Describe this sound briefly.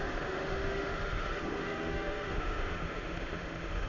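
Motorcycle engine heard from the rider's seat while riding, with wind noise on the microphone.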